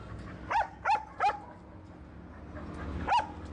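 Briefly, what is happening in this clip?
A dog barking in short, sharp barks.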